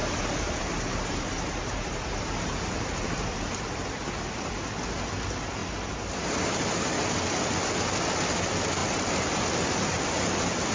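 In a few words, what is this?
rain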